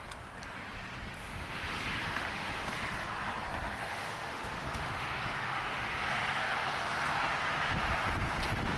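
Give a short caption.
Road traffic passing on a highway.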